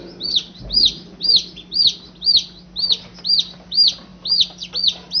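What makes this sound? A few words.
chick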